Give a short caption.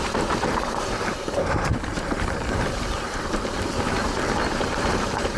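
Santa Cruz Bullit electric mountain bike rolling down a dirt trail: steady tyre noise over dirt and leaves, with frequent clatters and knocks from the bike over bumps and roots.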